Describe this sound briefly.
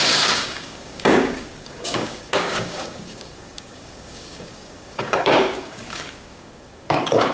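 Cordless drill spinning a stepped pocket-hole bit into half-inch plywood in a Kreg pocket-hole jig.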